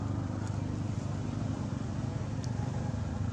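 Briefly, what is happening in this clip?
A motor engine drones nearby.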